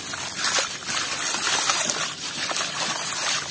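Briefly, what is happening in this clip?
A dry, sandy block crumbling in the hands into a basin of water: gritty crunching with sand pouring and trickling into the water, and splashing.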